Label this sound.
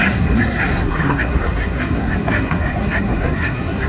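duck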